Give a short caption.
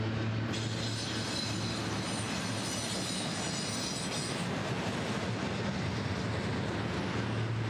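Double-stack intermodal well cars rolling past with a steady rumble of wheels on rail and some clickety-clack.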